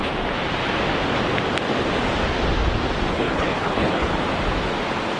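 Ocean surf breaking and rushing on the shore: a steady wash of noise, with wind buffeting the microphone.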